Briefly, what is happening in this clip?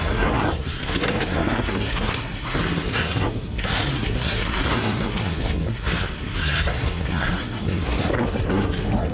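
Wind buffeting the bike-mounted microphone over the steady rumble of a Yeti SB165 mountain bike's knobby tyres rolling fast down a dry dirt trail, with frequent short clatters as the bike hits bumps and roots.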